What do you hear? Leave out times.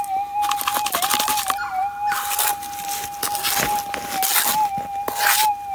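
Minelab GPX 6000 gold detector's threshold tone, a steady hum through its speaker, wobbling in pitch several times as a plastic scoop of dirt is swung over the Coiltek Goldhawk coil to find a tiny gold piece. Over it come sharp rattles and scrapes of dirt and gravel shifting in the plastic scoop.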